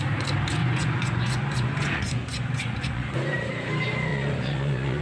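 A steady low mechanical hum with a regular ticking, about five ticks a second, that stops about three seconds in.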